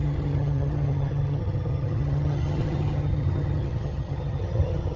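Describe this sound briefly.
Mercedes-Benz O-500MA articulated bus's diesel engine, with a hole in its exhaust, idling steadily.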